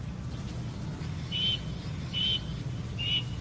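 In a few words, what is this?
cuckoo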